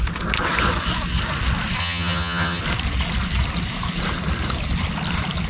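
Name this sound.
water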